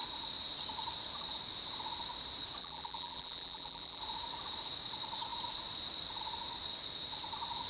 油茶園, 魚池鄉五城村, Nantou County - Cicada sounds
early morning, Birds and Cicada sounds
Yuchi Township, 華龍巷43號, 28 July